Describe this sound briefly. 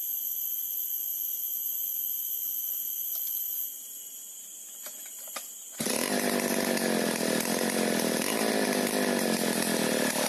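Steady high-pitched drone of forest insects.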